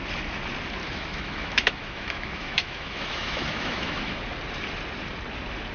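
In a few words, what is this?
wind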